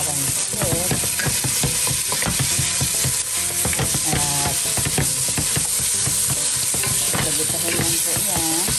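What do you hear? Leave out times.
Shredded carrots frying with onions and garlic in a pot, sizzling steadily, while a wooden spatula stirs and scrapes them against the pan again and again.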